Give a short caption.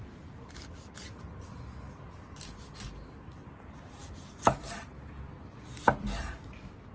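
A large kitchen knife cutting tomatoes and cucumbers on a thick wooden chopping board.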